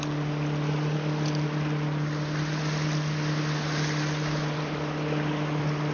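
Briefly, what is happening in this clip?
A boat motor runs steadily, giving a low even hum, over rushing water and wind noise.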